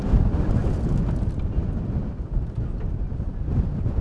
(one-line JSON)
{"title": "Sniezka mountain - sleighs", "date": "2017-01-22 13:35:00", "description": "heavy wind knocking around a pair of sleighs. recorder stuck between them. gusts of wind and crackle of ice shards. (sony d50)", "latitude": "50.74", "longitude": "15.74", "altitude": "1592", "timezone": "GMT+1"}